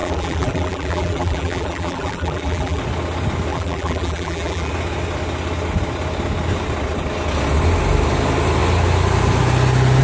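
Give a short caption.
Diesel railcar engine idling at the platform.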